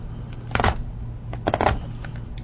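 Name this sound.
plastic wrap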